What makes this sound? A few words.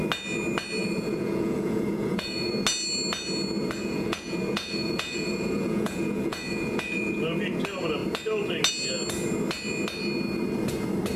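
hammer on anvil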